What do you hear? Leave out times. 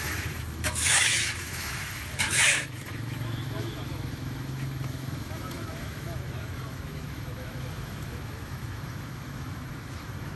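Peanuts and hot sand being stirred in a large metal wok.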